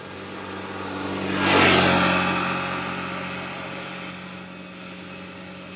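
A motor vehicle passing by. Its engine and road noise swell over the first two seconds, peak, then fade away, with the engine note dropping slightly in pitch as it goes past.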